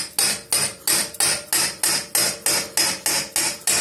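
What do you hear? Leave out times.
Sharp metallic ticking from a motorcycle front wheel spinning on a stand.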